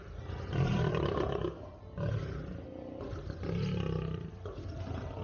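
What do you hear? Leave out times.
Lion roaring.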